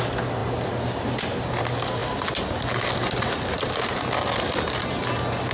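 Supermarket background noise: a steady low hum with scattered sharp clicks and knocks.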